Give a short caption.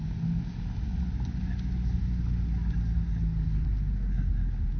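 Road traffic: a motor vehicle's engine and tyres running low and steady.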